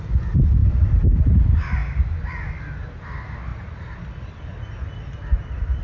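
Crows cawing a few times, a series of calls in the first half. Low rumbling bumps on the microphone are loudest about a second in.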